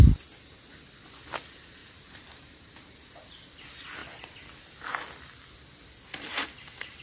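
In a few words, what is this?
insect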